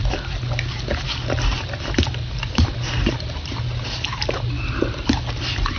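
A dog nuzzling right up against the phone: faint, scattered small clicks and mouth noises.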